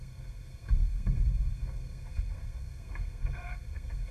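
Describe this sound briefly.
Scattered small clicks and knocks of hands handling wires and spade connectors at an air-conditioner capacitor's terminals, over a steady low rumble.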